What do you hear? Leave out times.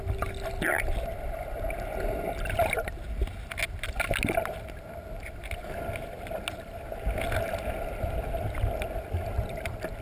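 Muffled underwater sound picked up by a GoPro in its waterproof housing: a steady hum and low water rumble, broken by several sharp knocks and clicks.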